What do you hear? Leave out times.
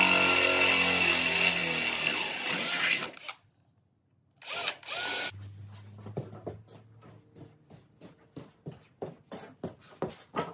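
Cordless drill boring through a steel Jeep frame rail: two short trigger blips.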